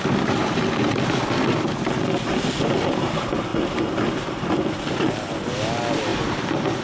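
Dog sled runners hissing and rattling over packed snow, with frequent small knocks from the sled frame and wind on the microphone. A short rising-and-falling call is heard about six seconds in.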